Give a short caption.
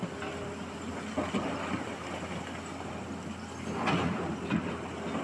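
Tata Hitachi crawler excavator's diesel engine running steadily under hydraulic load, with several loud clatters and bangs of rock as the bucket dumps boulders into a steel tipper bed and digs into a pile of broken quarry stone.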